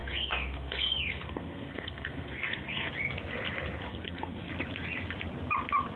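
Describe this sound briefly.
Pit bull–Lhasa Apso mix puppies making a few faint, short squeaks and whimpers that fall in pitch, with scattered small clicks in between.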